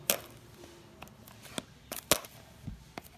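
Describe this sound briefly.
A knife blade scraping and slitting the seal of a small cardboard box, in scattered short scratches and clicks.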